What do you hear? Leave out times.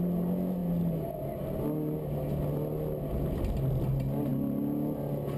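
Peugeot 106 S16's four-cylinder engine heard from inside the cabin under hard driving, loud and steady for long stretches.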